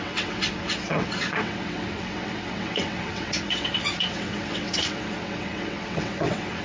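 Clinks and knocks of a small glass blender jar and its metal blade assembly being unscrewed and handled after grinding roasted coffee. Two sharp knocks come about one and one and a half seconds in, followed by scattered lighter clinks, over a steady low hum.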